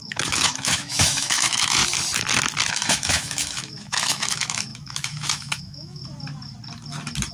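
Plastic snack-chip bag crinkling as it is handled, dense for the first few seconds and then in sparser crackles.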